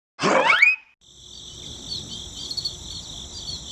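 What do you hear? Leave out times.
Steady engine running sound for a toy tractor.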